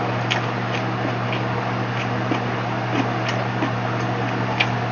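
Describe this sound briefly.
Chewing a mouthful of gimbap: faint, irregular mouth clicks and smacks over a steady low hum.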